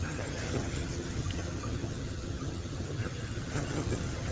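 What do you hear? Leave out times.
Open safari game-drive vehicle's engine running steadily at low revs, a constant low hum.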